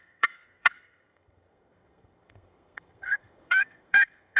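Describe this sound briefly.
Turkey yelps and sharp cutts, loud and close, in quick runs of notes.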